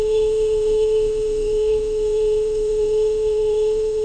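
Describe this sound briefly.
A young woman's voice holding one long, steady high note on the drawn-out end of 'yee boi', so smooth it is almost a pure tone.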